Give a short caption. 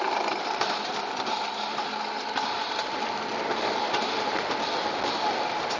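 Alpine coaster sled running fast down its steel rail track: the wheels rolling on the rails in a steady rattling rumble with a faint hum and a few sharp knocks.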